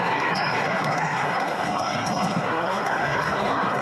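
Basketball game sounds on a hardwood gym court: a ball bouncing on the floor amid the general hubbub of players and spectators' voices.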